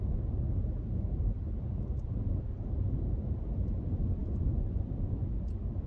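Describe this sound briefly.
Steady low road and engine rumble heard from inside the cabin of a moving car.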